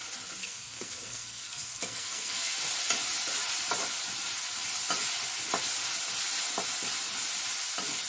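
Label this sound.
frying food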